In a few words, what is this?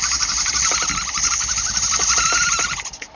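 toy motor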